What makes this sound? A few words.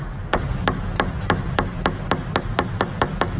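ping-pong ball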